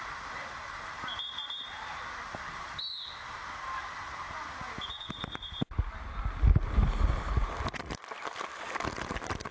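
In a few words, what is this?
water slide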